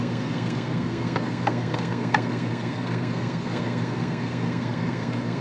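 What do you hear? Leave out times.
Hand tool work on a floodlight mounting bracket against the soffit.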